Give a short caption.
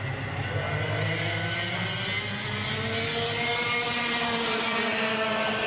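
Racing karts' 125cc two-stroke engines running on track, their pitch rising and falling as the karts accelerate and brake.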